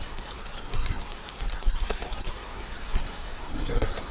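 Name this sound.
computer keyboard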